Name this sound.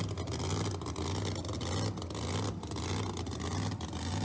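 drag car engine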